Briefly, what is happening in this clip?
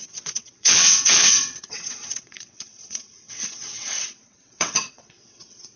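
Steel hammer striking the hub face of a 2011 Ford Fusion's front brake rotor to knock the seized rotor loose. It gives a pair of blows.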